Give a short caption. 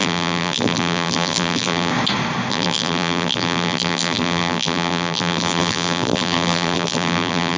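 Small, irregular clicks and soft rubbing as a plastic hook works rubber bands over the pegs of a plastic Rainbow Loom.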